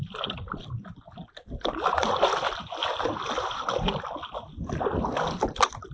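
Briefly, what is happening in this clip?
Sea water splashing and sloshing against the side of a small boat.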